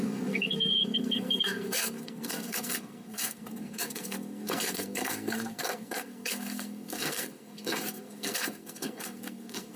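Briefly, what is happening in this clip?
Irregular sharp clicks, knocks and scraping clatter, as of objects being handled against a basin.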